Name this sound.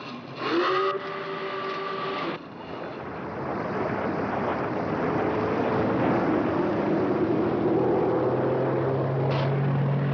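klaxon, aircraft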